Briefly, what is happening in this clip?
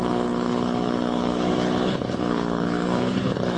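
Single-stage snow blower's small engine running steadily as it throws snow.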